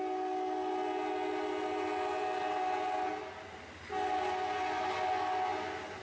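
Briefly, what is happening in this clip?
GE P42DC diesel passenger locomotive approaching and passing, sounding its horn in a run of long blasts with a short one or two among them.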